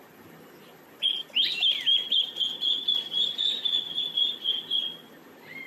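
A young animal's high-pitched, wavering cry that starts over half a second in and is held for about four seconds, followed by a short falling squeak near the end.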